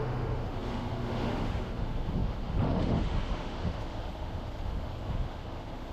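Engine running steadily with a low hum; a steady tone fades out about half a second in, and a brief swell of noise comes a couple of seconds later.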